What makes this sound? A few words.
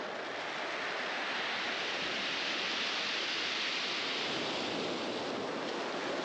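ocean waves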